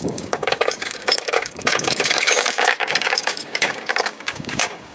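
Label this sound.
keys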